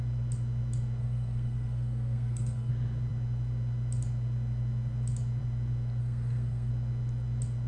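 Steady low electrical hum on the recording, with about seven short computer mouse clicks at irregular intervals of one to two seconds as a text box is resized.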